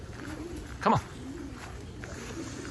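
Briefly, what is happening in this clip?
Domestic racing pigeons cooing over and over around the loft, a low rolling coo repeating throughout.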